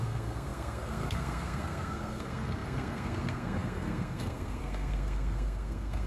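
A low, steady engine-like rumble that swells a little near the end, with a few light clicks over it.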